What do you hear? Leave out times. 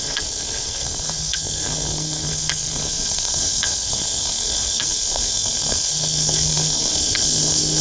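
Steady high-pitched chorus of insects in summer woodland.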